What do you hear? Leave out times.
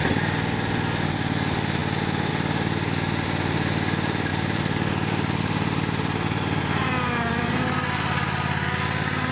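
The 31 hp Kawasaki V-twin engine of a Gravely Pro-Turn 472 zero-turn mower runs steadily as the mower is driven.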